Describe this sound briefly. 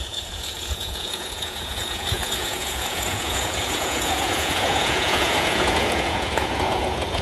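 A 16mm-scale garden railway train, a small loco hauling coaches, running along the track and over a metal girder bridge, its wheels rattling on the rails.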